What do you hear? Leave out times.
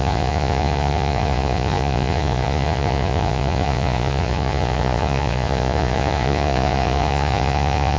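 Harley-Davidson touring motorcycle's V-twin engine running steadily at low revs on a dirt forest track, heard from a camera on the bike.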